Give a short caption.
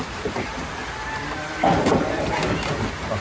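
Old wooden planks knocking and scraping together as they are shifted.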